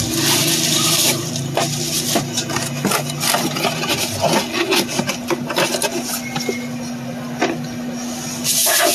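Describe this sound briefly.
Cardboard box and plastic bubble wrap rustling and crinkling as a packed speaker is handled and unpacked: scattered sharp crackles and taps.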